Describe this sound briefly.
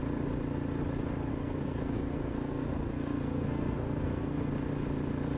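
A 2006 Arctic Cat 500 ATV's single-cylinder four-stroke engine running at a steady speed while being ridden.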